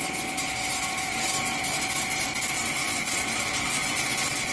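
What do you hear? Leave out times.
Hankook CNC lathe cutting a large steel roll spindle.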